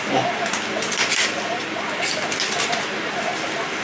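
Small objects and plastic packaging being handled by hand: a few light clicks and rustles, the sharpest click about one and a half seconds in and a few more between two and three seconds in.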